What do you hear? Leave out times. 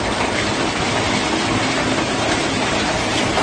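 Small waterfall splashing down onto rocks.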